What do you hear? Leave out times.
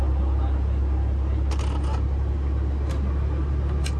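Diesel railcar engine of a KTR 8000 series train running under power.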